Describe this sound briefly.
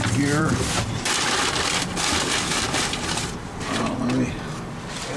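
Bubble wrap and paper packing rustling and crinkling in several short bursts as items are lifted out of a cardboard box, with a few low murmurs between them.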